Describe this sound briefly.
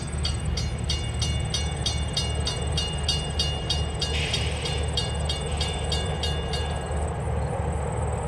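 Low steady rumble of a train still out of sight, coming closer along the line.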